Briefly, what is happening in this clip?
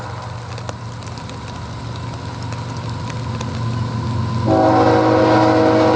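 Nathan Airchime K5HL five-chime horn on an approaching BNSF diesel locomotive.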